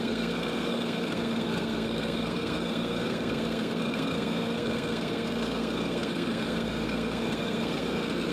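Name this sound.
kart engine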